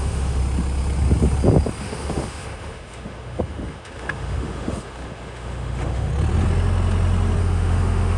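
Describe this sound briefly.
Gradall telehandler's diesel engine running as the machine drives.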